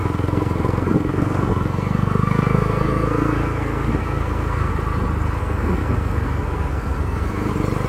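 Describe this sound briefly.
Bajaj Pulsar NS200's single-cylinder engine running through a custom exhaust with a deep, bassy note, the pitch rising and falling with the throttle.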